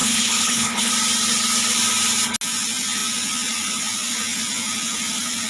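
Air spray gun with a gravity-feed cup hissing steadily as it sprays paint onto a panel. The hiss dips briefly about two and a half seconds in and then goes on a little quieter.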